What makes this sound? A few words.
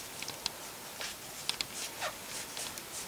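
puppies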